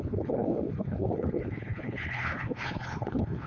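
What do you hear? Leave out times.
Road and engine noise of a moving car, heard from inside the cabin as a steady low rumble.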